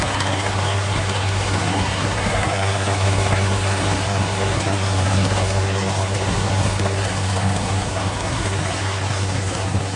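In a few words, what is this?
combine harvester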